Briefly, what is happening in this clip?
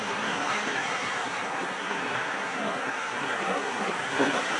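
Distant jet engine noise from a four-engine Airbus A340-300 rolling out and slowing on the runway just after touchdown.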